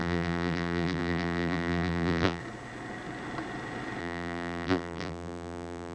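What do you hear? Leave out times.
1961 Webcor Microcorder EP-2104 battery reel-to-reel tape recorder running: a steady motor hum with fast, regular ticking from the tape transport.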